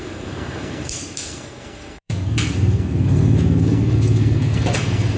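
A click-type torque wrench clicking twice in quick succession as a cylinder-head bolt on a Tata Nano engine reaches its set torque. After an abrupt cut, a loud low mechanical rumble takes over.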